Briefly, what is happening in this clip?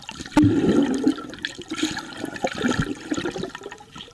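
Water heard through an underwater camera in a pool.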